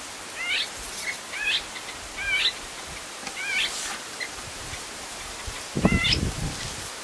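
A bird calling: a short wavering call repeated five times about a second apart, with a longer gap before the last. About six seconds in there is a brief low rumble, louder than the calls.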